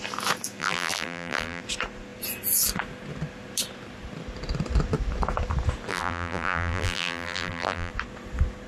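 Irregular clicks, taps and short rustles of handling close to the microphone, with a faint steady hum underneath.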